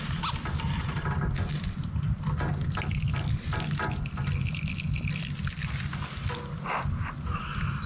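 Hot water poured from a small metal kettle through an improvised bandage-wrapped coffee filter into a mug, trickling and dripping, with light knocks of handling; a sip near the end.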